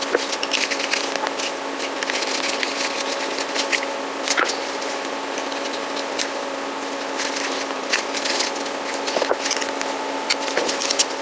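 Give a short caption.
Scattered clicks and light knocks from a small Keihin carburetor and a screwdriver being handled during reassembly.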